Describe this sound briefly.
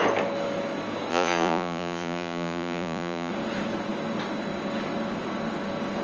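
Restaurant kitchen at work: a loud steady hum with pans and pot lids clattering on a gas range.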